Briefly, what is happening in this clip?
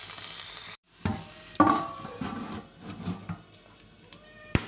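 Potato and cauliflower pieces sizzling in a pan while being stirred with a spatula, with scraping knocks against the pan.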